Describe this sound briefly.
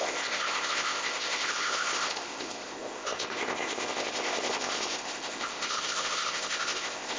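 A hand rubbing and scrubbing the top of a stove.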